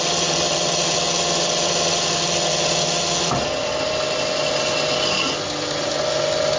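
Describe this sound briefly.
Myford ML7 lathe running with a steady motor and belt-drive hum while its spindle disc brake is worked by hand; a few sharp clicks come from the brake lever and caliper, and the high hiss drops away and returns several times.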